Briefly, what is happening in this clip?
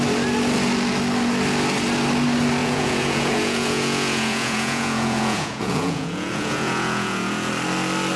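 Chevrolet pickup mud truck's engine revving hard through a mud bog pit.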